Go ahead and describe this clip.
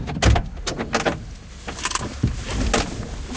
Car door open, key, engine
automobile, car, close, closing, door, drive, engine, key, motor, open, opening, vehicle